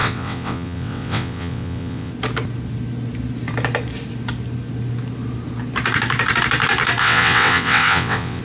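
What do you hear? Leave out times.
Keys of a Commodore SX-64 keyboard, freshly fitted with a replacement membrane, being pressed to test them: scattered single key clicks.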